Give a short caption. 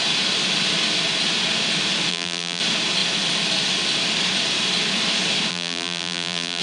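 Steady road and engine noise from inside a moving car, heard as the soundtrack of a videotape being played back.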